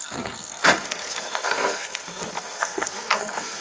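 Handling noise on a small fishing boat while a freshly caught sea bass is handled at the gunwale: a sharp knock about a second in and another near the end, with rustling and clatter between.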